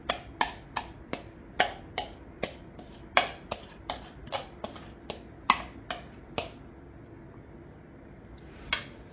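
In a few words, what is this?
tapping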